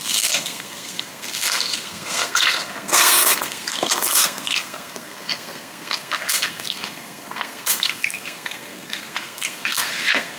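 A person biting into a crisp fried tostada and chewing it close to the microphone: irregular crunches, the loudest around three and four seconds in.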